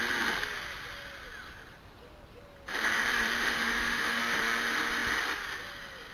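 42 V cordless electric chainsaw running in two short bursts, each a steady motor whine over a hiss, starting and stopping sharply as the trigger is pulled and released.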